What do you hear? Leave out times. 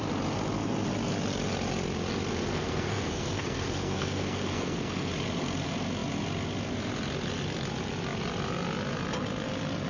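A pack of racing lawn tractors' small engines running hard, a continuous buzzing drone whose pitch rises and falls as the tractors go through the turn and down the straight.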